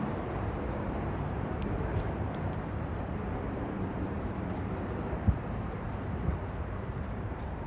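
City street ambience: a steady hum of traffic with passers-by talking, and two short thumps about a second apart a little past the middle.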